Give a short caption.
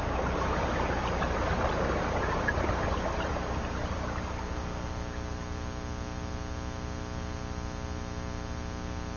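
Steady rushing outdoor noise, like running water or wind, with a few faint ticks.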